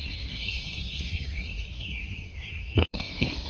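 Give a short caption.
Several songbirds singing and chirping at once in woodland, many short high calls overlapping, over a low rumble.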